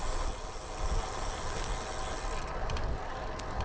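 Wind rushing over the camera microphone of a road bicycle riding along a paved street, with low buffeting and tyre noise, and a few faint light clicks.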